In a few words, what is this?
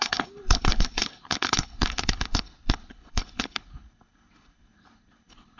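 firecrackers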